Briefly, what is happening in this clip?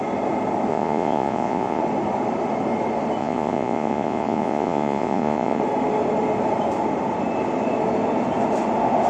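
Dubai Metro train running, heard from inside the carriage: a steady rumble and hiss with a few faint steady whines.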